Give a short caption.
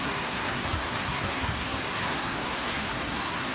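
Rain falling steadily, an even hiss.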